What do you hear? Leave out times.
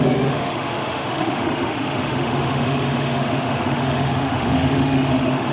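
Off-road 4x4 engine revving hard.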